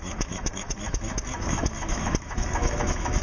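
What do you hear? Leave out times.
Vintage single-cylinder stationary engine with an open water hopper and twin spoked flywheels running at idle: a steady, even beat of exhaust and mechanical clatter.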